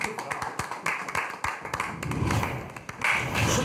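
A small group clapping their hands: a scattered round of claps that dies away about two seconds in, with voices breaking in after it.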